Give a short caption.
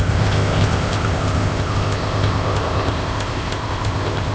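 Car engine running, heard from inside the cabin, its low drone falling slowly in pitch as the car slows.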